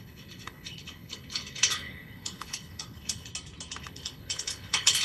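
Irregular light metallic clicks and scrapes as the steel bolts holding the fan blade to the fan clutch hub are backed out, with a denser run of clicks about two seconds in and again near the end.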